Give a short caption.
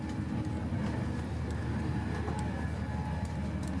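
Steady low rumble of a Class 390 Pendolino electric train running at speed, heard from inside the vestibule by the doors.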